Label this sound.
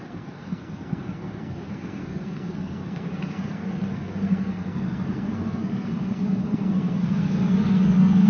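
diesel engine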